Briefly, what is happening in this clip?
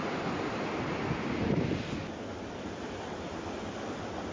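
Ocean surf breaking and washing on the shore, with wind on the microphone.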